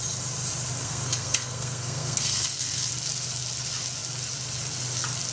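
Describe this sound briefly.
Lobster and its tomalley sizzling on a hot teppanyaki steel griddle: a steady high hiss, with now and then a click or scrape of metal spatulas on the plate. A steady low hum runs underneath.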